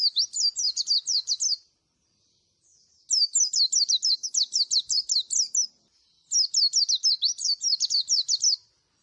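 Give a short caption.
A caged white-eye (pleci dakun) singing.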